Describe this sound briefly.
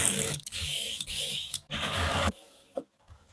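Kitchen food-prep sounds from packing Chinese-style pickles (pao cai) into glass jars: cut vegetables and chillies rustling and being pushed in by hand, glass clinks and knocks, and longer stretches of liquid splashing and pouring.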